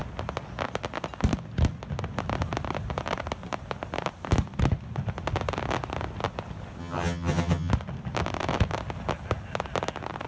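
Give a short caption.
Aerial fireworks shells bursting in quick, irregular succession.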